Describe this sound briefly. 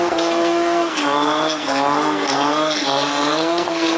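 Nissan 350Z doing donuts, its engine held at high revs while the rear tyres spin and squeal.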